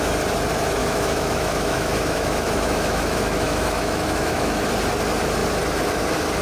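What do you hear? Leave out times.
Richpeace multi-needle quilting machine running.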